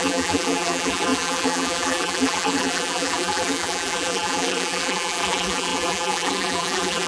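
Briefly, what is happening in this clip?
Vapor blasting cabinet's blast gun spraying a slurry of water and glass beads onto a carburetor: a loud, steady hiss of air and spray, with a faint steady hum under it.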